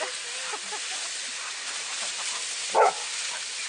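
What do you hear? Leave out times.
Yellow Labrador barking in short clusters while chasing a sled.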